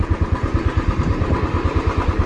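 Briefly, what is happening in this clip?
Royal Enfield Classic 350's single-cylinder engine running at low revs, a steady rapid pulsing beat.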